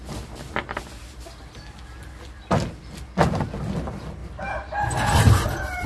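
A rooster crows about four and a half seconds in, one drawn-out call. Before it come scattered clicks of snail shells knocking together as they are pushed by hand into a mesh bag, and a thump near the end.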